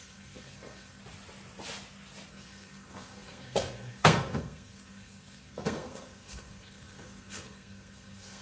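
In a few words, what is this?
kitchenware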